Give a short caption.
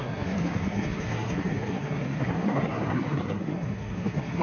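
Cockpit sound of a gyroplane touching down and rolling out on a grass runway: steady engine, rotor and wind noise.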